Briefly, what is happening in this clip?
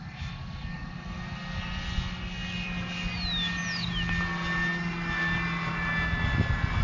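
Electric motor and propeller of a Flex Innovations RV8 G2 60E radio-controlled plane in flight, a steady whine in several tones.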